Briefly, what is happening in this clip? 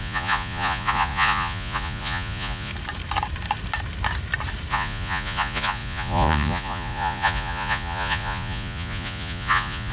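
Food sizzling in a frying pan.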